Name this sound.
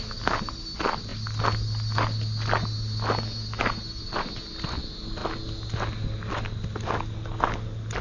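footsteps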